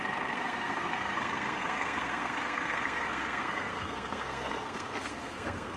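A 2017 Mercedes-Benz E200's 2.0-litre turbocharged inline-four (M274) idling with a steady running sound that slowly fades over the last few seconds.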